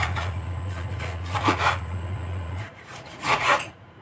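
Kitchen knife slicing through tomatoes on a bamboo cutting board, with three separate sawing strokes that end on the wood. A low steady hum runs under the first two strokes and stops about three seconds in.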